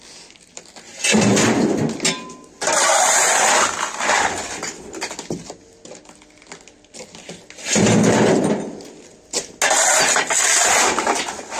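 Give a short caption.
Shovel scraping across a concrete floor and scooping broken masonry rubble.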